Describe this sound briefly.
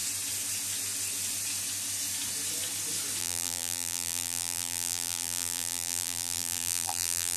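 Melasty portable milking machine running steadily: its electric dry vane vacuum pump hums while milk and air hiss through the hoses into the stainless-steel bucket.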